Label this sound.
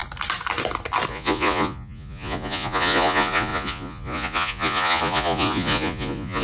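card pack wrapper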